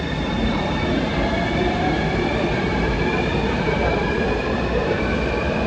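Taipei Metro Circular Line train pulling out of the station, its traction motors giving a whine that climbs steadily in pitch as it accelerates, over the rumble of wheels on rail.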